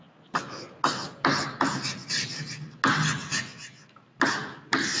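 Chalk writing on a blackboard: a sharp tap at the start of each stroke followed by a scratchy rub, a string of strokes beginning about half a second in as a word is written out.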